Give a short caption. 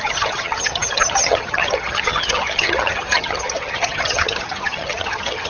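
A flock of white-eyes (pleci) chattering together: a dense, continuous mass of overlapping short, rough chirps.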